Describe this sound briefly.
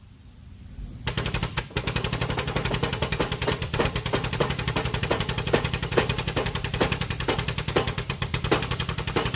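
Air-over-hydraulic bottle jack's air pump chattering in rapid, even pulses as the shop press drives a wheel bearing into its knuckle.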